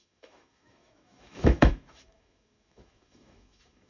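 Two quick, heavy thumps close together about one and a half seconds in, with a few faint knocks before and after.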